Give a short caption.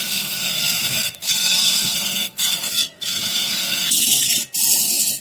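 Woodturning on a lathe: spinning wood rasping and rubbing against a tool, a steady hiss broken by many abrupt cuts.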